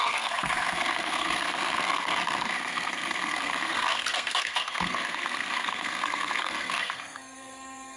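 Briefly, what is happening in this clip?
Gevi battery-powered portable blender motor spinning up.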